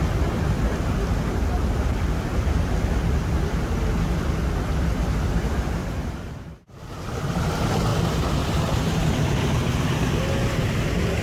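Steady rush of water from a garden waterfall and stream. About halfway through it fades out to near silence and then fades back in.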